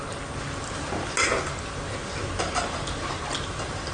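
A fork clinking once sharply against a plate about one and a half seconds in, with a few fainter small clicks of cutlery in a quiet room.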